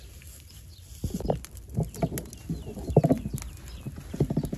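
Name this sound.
straw fire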